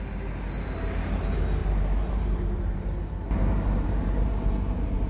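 Road traffic: a heavy vehicle's engine with a deep steady rumble, turning abruptly louder about three seconds in.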